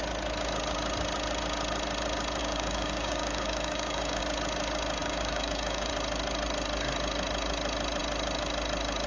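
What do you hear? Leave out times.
Volkswagen Golf 6's 1.6 TDI (CAYC) four-cylinder common-rail diesel running at a steady idle.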